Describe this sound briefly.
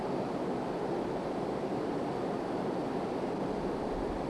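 Two Emerson Heat Fan ceiling fans running, their spinning blades making a steady rush of moving air.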